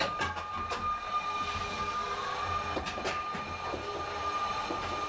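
Roller coaster train rolling slowly through its brake run into the station, heard from on board: a steady high whine that steps up slightly in pitch twice, over a low rumble, with scattered clicks and knocks from the wheels on the track.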